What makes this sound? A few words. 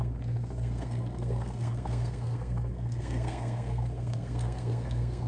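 engine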